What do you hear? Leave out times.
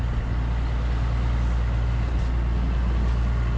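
Fishing boat's engine running steadily, a loud low hum with wind noise on the microphone.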